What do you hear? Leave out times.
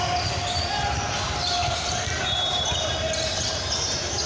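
Indoor basketball game in a large echoing gym: a ball bouncing on the hardwood court, short sneaker squeaks now and then, and indistinct voices from players and spectators.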